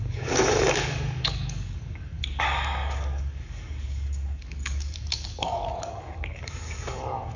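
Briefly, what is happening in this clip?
Someone eating close to the microphone: biting and chewing with short crunches and clicks over a steady low hum.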